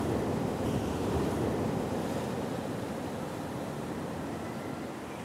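Ocean surf washing on a rocky shore: a steady rush that slowly dies away.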